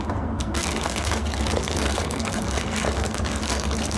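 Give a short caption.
Plastic biscuit sleeve crinkling as all-butter oat biscuits are pulled out and eaten.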